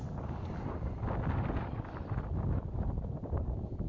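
Wind buffeting the microphone: a loud, uneven low rumble that flutters throughout.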